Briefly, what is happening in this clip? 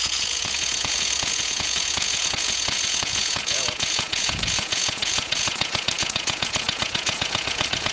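A cold 75cc Suffolk two-stroke stationary engine driving a small air compressor: a short burst of firing dies away.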